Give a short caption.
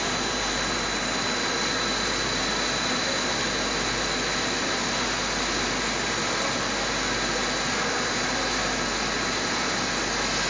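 Running extrusion line with take-up winders and blowers: a loud, steady machine noise with a thin, high whine held over it.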